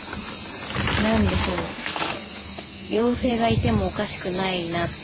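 A steady, high-pitched chorus of insects that does not let up.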